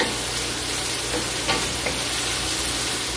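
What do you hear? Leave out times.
Potatoes, onions and chicken frying with a steady sizzle in a large skillet. A wooden spoon scrapes and clicks against the pan now and then as the food is stirred.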